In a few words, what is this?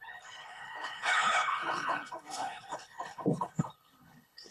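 rooster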